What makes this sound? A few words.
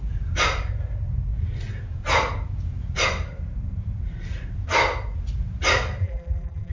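breathing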